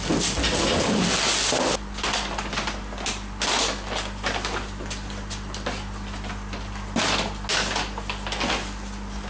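Plastic grocery bags rustling as they are carried in and set down on the floor, with a few short knocks as the bags and their contents are put down.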